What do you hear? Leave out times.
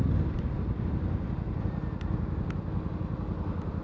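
Suzuki Marauder cruiser motorcycle engine, heard from the rider's seat.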